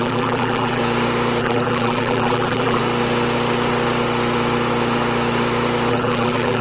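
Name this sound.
lawn mower engine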